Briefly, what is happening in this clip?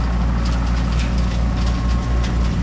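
Compact tractor engine running steadily with a low, even pulse.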